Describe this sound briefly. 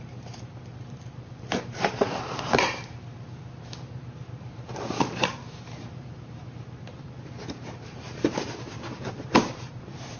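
A cardboard shipping mailer being torn open by hand and handled: irregular rustling, tearing and scraping of cardboard with sharp snaps and knocks scattered through, over a steady low hum.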